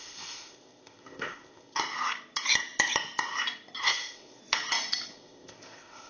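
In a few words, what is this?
spoon and bowl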